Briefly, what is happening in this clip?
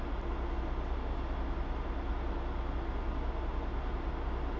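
Log truck's diesel engine idling: a steady low rumble.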